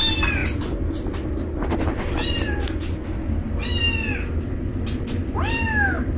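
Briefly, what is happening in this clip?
A six-week-old kitten meowing over and over: about ten short, high calls, each falling in pitch.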